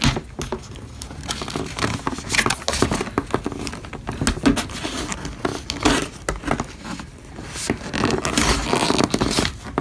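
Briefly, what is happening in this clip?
Cardboard packaging insert rustling, crinkling and tearing lightly as fingers work a twisted wire tie free from it, with many small scattered clicks.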